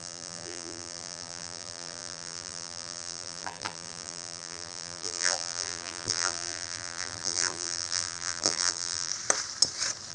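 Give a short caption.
Cooked rice and vegetables sizzling in a hot metal pan while a metal spatula stirs and tosses them.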